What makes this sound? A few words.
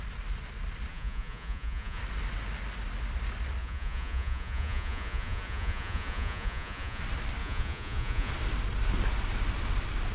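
rain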